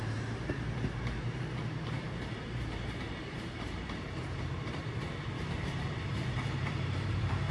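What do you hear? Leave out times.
Diesel trains running slowly through the station. A Class 68 diesel-electric locomotive hauling a Mk5 set pulls away.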